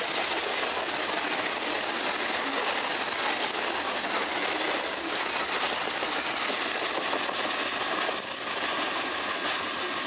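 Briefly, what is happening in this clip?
Covered hopper cars of a CSX grain train rolling past, their wheels running on the rails.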